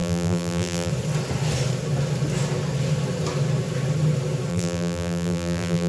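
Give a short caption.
Kitchen cooking sounds.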